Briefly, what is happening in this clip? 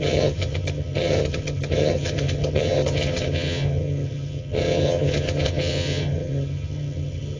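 Mk8 Ford Fiesta's engine and exhaust idling steadily.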